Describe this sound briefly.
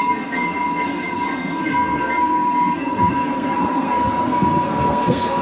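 Commuter train coaches rolling along the rails past the platform.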